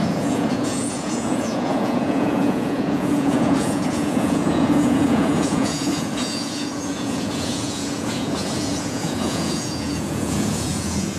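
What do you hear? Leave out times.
Double-stack intermodal freight cars rolling past: a steady rumble with the clatter of wheels over the rail joints, and high-pitched wheel squeal coming and going.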